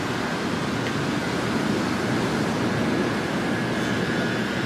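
Steady rushing noise of ocean surf and wind, even and unbroken.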